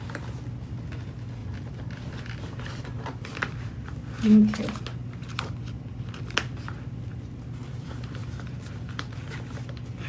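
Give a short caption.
Hands handling a clipped fabric handbag and its lining.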